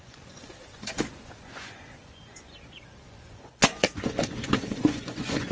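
A compound bow shot about four seconds in, a sudden sharp snap as the arrow is loosed and strikes a wild turkey tom, followed by the hit bird thrashing and beating its wings in dry corn stubble, a rapid irregular run of thumps and rustles.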